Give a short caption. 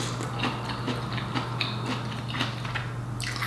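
Close-miked eating: biting into and chewing a piece of corn on the cob coated in seafood-boil butter sauce, with scattered short crunches and clicks. A steady low hum runs underneath.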